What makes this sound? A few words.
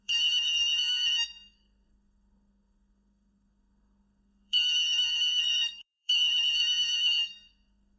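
telephone ring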